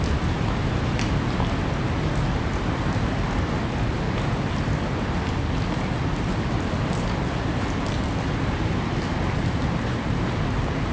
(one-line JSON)
{"title": "Taipei Railway Workshop, Taiwan - Thunderstorm", "date": "2014-09-24 17:23:00", "description": "Thunderstorm, Disused railway factory\nZoom H2n MS+XY", "latitude": "25.05", "longitude": "121.56", "altitude": "9", "timezone": "Asia/Taipei"}